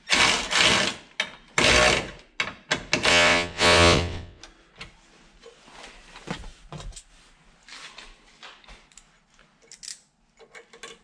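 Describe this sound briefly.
Small metal clicks and rattles of bolts, nuts and a steel bracket being fitted by hand.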